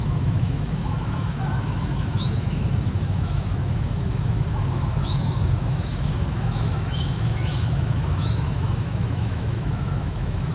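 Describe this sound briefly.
A steady, high shrill chorus of insects with a pulsing texture.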